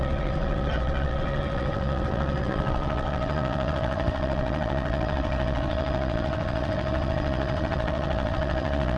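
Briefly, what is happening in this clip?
Helicopter's turbine and rotor noise heard from inside the cabin.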